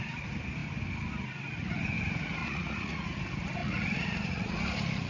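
Several small commuter motorcycles with their engines running steadily while they are eased over rocks.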